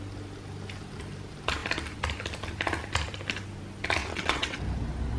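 Runs of small, sharp clicks and taps: a few faint ticks first, then two busier clusters, over a low steady hum.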